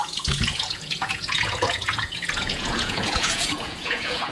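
Kitchen faucet running, its stream splashing through a mesh net of prickly pear fruit into the sink, with a low thump about half a second in.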